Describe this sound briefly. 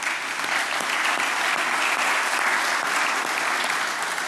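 A congregation applauding.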